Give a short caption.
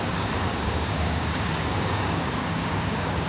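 Steady road traffic noise, an even hum of passing vehicles with no distinct events.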